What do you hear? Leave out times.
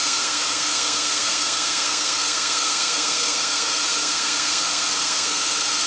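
Belt grinder running with a knife handle pressed against the abrasive belt over the contact wheel, grinding and shaping the handle: a steady whirring hiss with a steady whine.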